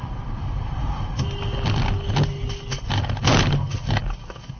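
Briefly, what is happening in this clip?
Steady road and engine rumble of a car driving.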